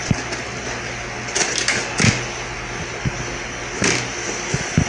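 A small foam-covered cardboard box being turned over and set down on a board by hand: a few short knocks, the loudest about two seconds in, with brief scraping and rubbing between them.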